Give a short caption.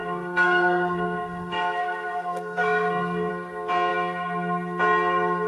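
Church bells of St. Leonhard's in Basel ringing a full peal.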